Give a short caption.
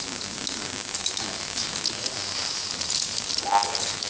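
Computer keyboard keys clicking irregularly as text is typed, over a steady background hiss.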